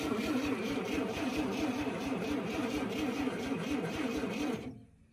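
Dodge D300 inline-six being cranked over on its starter motor, with an even rhythmic rise and fall, several beats a second, as it turns without firing. The cranking cuts off about four and a half seconds in. The engine is being cranked to test the ignition for spark, after it had shown no spark.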